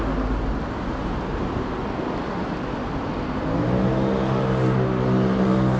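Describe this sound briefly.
Steady low rumble of vehicle noise.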